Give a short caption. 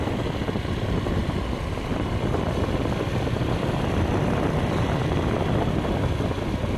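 Motor scooter riding noise: small engines running steadily along with wind and road noise.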